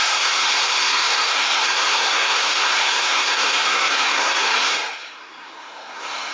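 Flying Scotsman, an LNER A3 Pacific steam locomotive, hissing loudly and steadily as steam blows out at the front by its cylinders. The hiss cuts off about four and a half seconds in and starts again about a second later.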